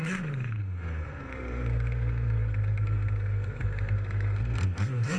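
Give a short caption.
1/5-scale KM Baja RC buggy's small two-stroke petrol engine, heard up close from on board, revving up and down over and over as the throttle is opened and released.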